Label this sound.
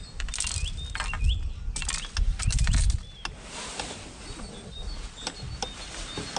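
handling noise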